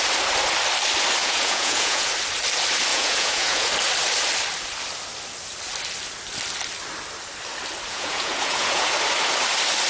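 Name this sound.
ocean waves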